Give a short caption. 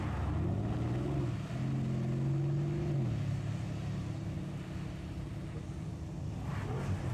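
Supercar engines revving hard and accelerating. The pitch climbs and falls through gear changes.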